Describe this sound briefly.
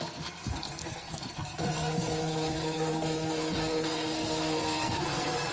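Water poured from a bucket splashing into a boat's shower sump box.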